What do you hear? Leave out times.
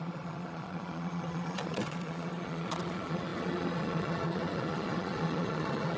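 Kossel Mini delta 3D printer running a print: its stepper motors hum and whine steadily in several tones.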